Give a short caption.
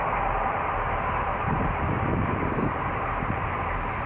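Cone ventilation fans of an enclosed broiler house running with a steady drone, under the constant murmur of a large flock of three-week-old broiler chickens.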